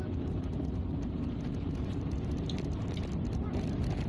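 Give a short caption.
Inside a moving car's cabin: the engine and tyres give a steady low rumble while driving slowly over a rough, patchy country road.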